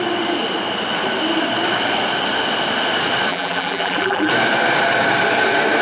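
JR East E233-series electric train pulling away from the platform, its motor whine and wheel noise growing steadily louder as it gathers speed. A brief hiss comes about three seconds in.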